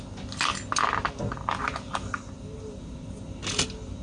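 Light irregular clicks and taps of small metal and plastic parts being handled: an opened-up diecast toy car's body and plastic interior piece knocking together, loudest about a second in.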